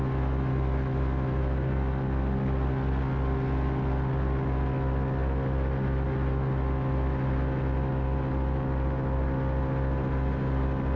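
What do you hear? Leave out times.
TornadoAero airboat's engine and air propeller running steadily at an even speed, with a low regular pulsing under it.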